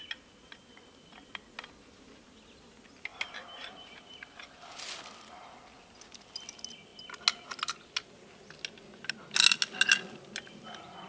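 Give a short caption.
Steel chain clinking and rattling as it is wrapped around a tree trunk and hooked to a pulley block and wire rope.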